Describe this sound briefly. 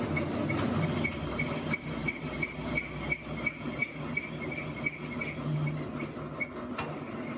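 Metal lathe running with its carbide tool cutting at the threaded end of a steel hydraulic cylinder barrel.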